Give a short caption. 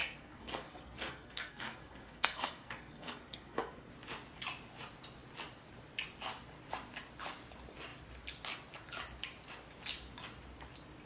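A person chewing and biting food close to the microphone.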